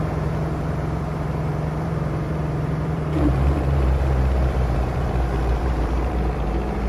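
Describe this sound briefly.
Two diesel tractors, one a Sonalika, running hard against each other in a tug of war, coupled by a tow strap.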